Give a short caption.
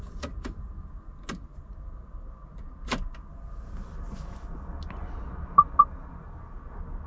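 Inside a Volvo FH460 truck cab: scattered clicks and knocks of switches and fittings over a steady low hum.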